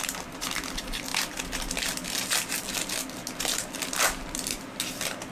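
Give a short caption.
Foil wrapper of a Panini Prizm Draft Picks trading-card pack crinkling and crackling in irregular bursts as it is opened by hand.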